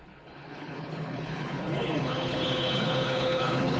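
A steady rushing noise that fades in and grows louder over the first two seconds, with several held tones joining it about two seconds in. It is the soundtrack under an old black-and-white film's opening credits.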